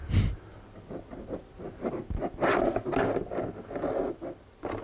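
Hard plastic cold-air-intake box scraping, rubbing and knocking against the engine bay as it is worked into place. There is a knock near the start and a louder run of scraping about three seconds in.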